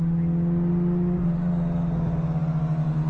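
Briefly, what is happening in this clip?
Modified K24 2.4-litre four-cylinder of a 2012 Honda Civic Si, heard from inside the cabin. It holds steady at roll-race cruise.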